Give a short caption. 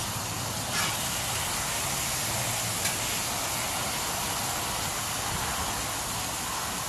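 Shrimp, sliced beef and vegetables sizzling steadily in oil on a hot Blackstone steel flat-top griddle.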